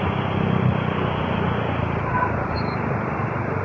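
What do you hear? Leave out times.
Motorcycle riding along: a steady rush of wind and road noise over the engine running.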